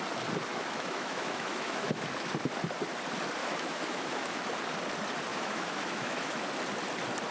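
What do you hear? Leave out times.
Fast, shallow rocky stream rushing and splashing over boulders, a steady loud water noise.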